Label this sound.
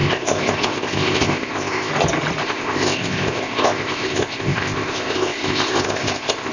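stick blender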